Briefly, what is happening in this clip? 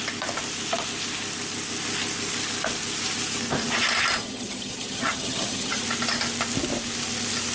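Sweet corn, cos lettuce and capers sizzling in a steel frying pan over a gas flame, with a wooden spoon clicking and scraping against the pan as it stirs.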